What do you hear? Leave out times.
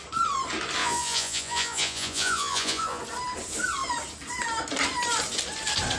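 Bullmastiff puppies whining and yipping as they play: many short, high calls, several sliding down in pitch, mixed with scattered clicks and scuffles.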